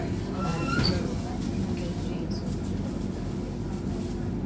Tram Line 1, Amsterdam
Interior of Tram Line 1 in Amsterdam.